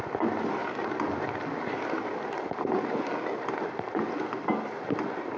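Sliced onions sizzling in hot oil in a steel pot, stirred with a wooden spoon that scrapes and knocks against the pot a few times.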